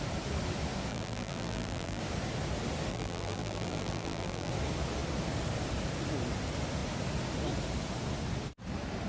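The Bagmati River in full flood: a loud, steady rush of fast, churning muddy water heard from a bridge. The sound breaks off for an instant near the end.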